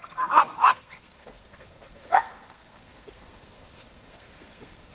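A dog barking: a quick run of sharp barks in the first second, then a single bark about two and a half seconds in.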